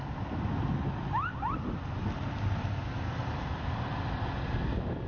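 Passing vehicles in a slow procession, a steady low engine and road rumble with wind buffeting the microphone. About one and a half seconds in come a few short rising chirps.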